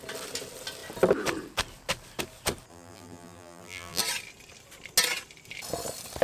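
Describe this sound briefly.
Cookware and dishes being handled: a string of sharp knocks and clinks.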